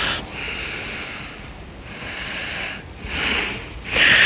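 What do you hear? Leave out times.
A person breathing in and out close to the microphone, in soft swells of breath noise.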